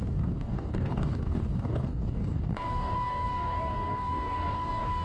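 UH-60 Black Hawk helicopter in flight heard from its open cabin doorway: a loud, steady rumble of engine and rotor noise with wind buffeting the microphone. About two and a half seconds in, after a cut, a steady high whine sounds over the rumble.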